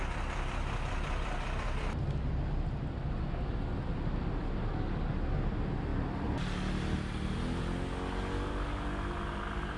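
Street traffic noise, with an engine rising steadily in pitch as a vehicle accelerates from about six and a half seconds in.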